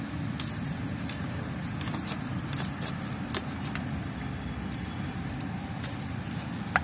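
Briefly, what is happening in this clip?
Thin plastic grafting strip crackling and clicking in scattered sharp snaps as it is stretched and wound around a mango graft, over a steady low rumble.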